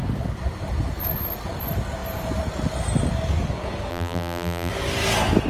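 Wind buffeting a phone's microphone as a low, uneven rumble, with street traffic on a bike path; a rushing swell about five seconds in as a vehicle passes close.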